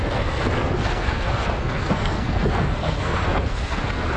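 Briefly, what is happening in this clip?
Wind buffeting the microphone of a camera on an RS600 sailing dinghy's foredeck, over water rushing and splashing along the hull as the boat sails upwind.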